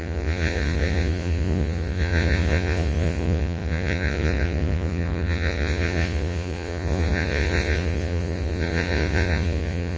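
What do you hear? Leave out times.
Freight train of covered hopper grain cars rolling past: a steady low rumble of wheels on rail.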